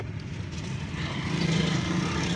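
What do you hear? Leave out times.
Steady low road and engine noise heard from inside the cabin of a Honda Elevate as it drives along a street.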